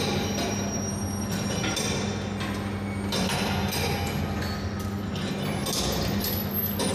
Fribourg, Switzerland - Sculpture Jean Tinguely
Kinetic Sculpture by Jean Tinguely in Espace Jean Tinguely in Fribourg.
Sony MS mic + DAT